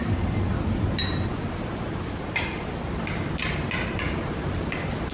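A metal spoon and small glass dishes clinking against a glass mixing bowl as ingredients are spooned in: scattered light clinks, some briefly ringing, with a quick run of them about three and a half seconds in, over a steady low hum.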